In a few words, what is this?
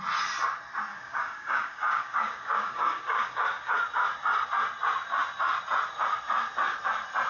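model train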